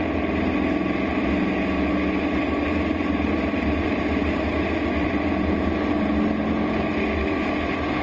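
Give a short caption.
Christen Eagle biplane's piston engine and propeller running at power through aerobatic manoeuvres.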